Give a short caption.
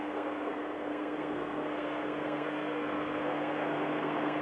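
Steady hubbub of a large stadium crowd, slowly growing louder, carried on an old broadcast recording with a steady electrical hum under it.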